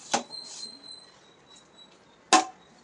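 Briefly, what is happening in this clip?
Metal slotted spoon clinking and knocking against an aluminium cooking pot as parboiled basmati rice is ladled in for a biryani layer: a handful of short, sharp clinks.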